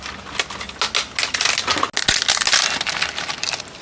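Brittle dried tofu skin sheets crackling and rustling as they are handled by hand and dropped into a metal tray, with a dense run of crisp clicks about two to three seconds in.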